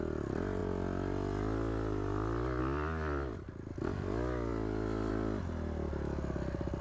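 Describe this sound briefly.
Dirt bike engine revving up and down as the bike rides a rough, steep trail, its pitch rising and falling with the throttle.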